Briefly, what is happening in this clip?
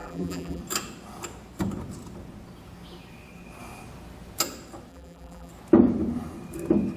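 Differential carrier and ring gear being set into a GM 8.5 10-bolt axle housing by hand: irregular metal clunks and clinks as the carrier, its bearings and shims knock against the cast housing.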